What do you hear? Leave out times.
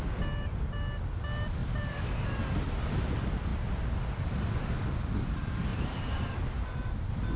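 Airflow rushing over the microphone in flight, with a paragliding variometer giving short, evenly spaced beeps.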